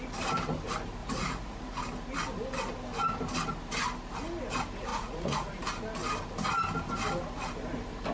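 A wooden utensil stirring dried small sardines in a pan for gomame: irregular scraping strokes, about two a second, with a couple of sharper knocks against the pan.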